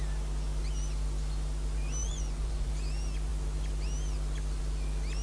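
Northern goshawk nestlings giving thin, high begging peeps as the female feeds them: short arched notes, about one a second. A steady low hum underlies them throughout.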